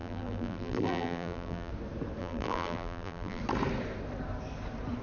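Tennis ball knocks on a grass court: four short, sharp strikes spaced unevenly over a few seconds, over quiet crowd ambience.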